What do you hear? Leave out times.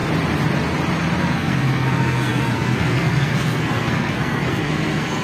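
City street traffic: a steady wash of car engine and tyre noise from the road.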